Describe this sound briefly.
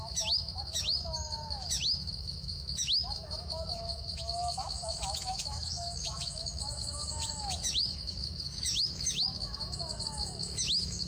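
Sunbirds calling: short, sharp down-slurred chirps repeated at irregular intervals over a steady high insect drone.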